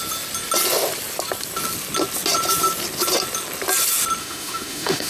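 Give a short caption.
Pork pieces sizzling in a large metal pot over a wood fire, stirred with a perforated metal ladle. The ladle gives repeated sharp scrapes and clinks against the pot over a steady frying hiss.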